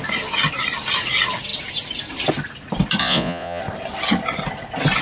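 Hand wire whisk stirring egg yolks in a plastic mixing bowl: faint wet swishing with a few light clicks of the whisk against the bowl.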